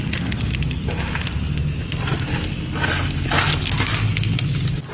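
Split firewood burning in a clay stove's firebox, crackling with many sharp pops and snaps over a steady low rumble that stops shortly before the end.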